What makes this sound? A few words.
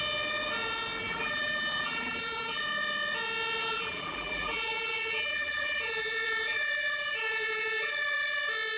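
siren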